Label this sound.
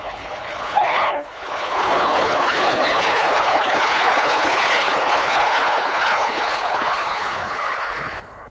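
diesel locomotive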